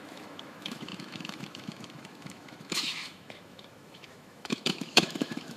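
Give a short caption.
Small plastic clip-on heel wheels rolling over concrete paving slabs: a continuous rough rolling rattle broken by sharp clicks and knocks.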